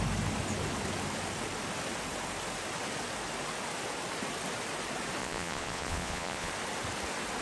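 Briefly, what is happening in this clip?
Shallow stream rushing over rocks.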